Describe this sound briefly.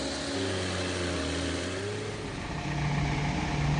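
JCB 3DX backhoe loader's diesel engine working the front loader, its revs rising and falling as the bucket lifts and tips sand into a dump truck.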